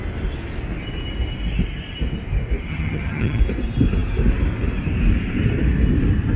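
Low-floor tram rolling past on its street track with a steady low rumble. Faint high-pitched wheel squeal comes and goes from about half a second in.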